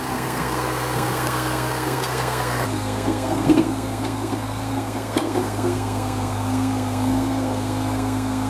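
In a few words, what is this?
excavator engine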